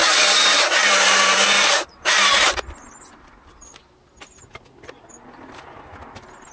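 Stihl MSA 220 battery chainsaw running in a burst of about two seconds, stopping dead, then a second short burst. Both bursts start and stop instantly, with no engine idling in between.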